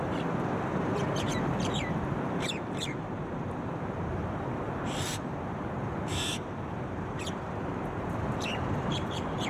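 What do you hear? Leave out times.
Common myna calling in short, sharp whistles and chattering notes that come in scattered clusters, over a steady low background hum.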